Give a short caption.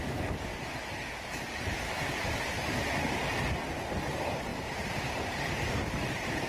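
Express passenger train's electric locomotive sounding one long, steady horn blast as it approaches, growing louder and ending with a slight drop in pitch as the locomotive passes.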